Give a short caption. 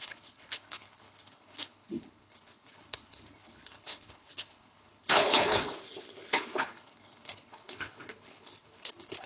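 Potato and gram-flour batter rubbed through a flat metal grater into very hot oil in a metal kadhai: the oil sizzles in irregular bursts as strands drop in.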